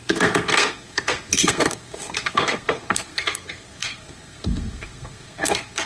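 Quick, irregular clicks, taps and rustles of hands handling plastic wonder clips, small scissors and fabric at a sewing machine, with a soft low thump about four and a half seconds in.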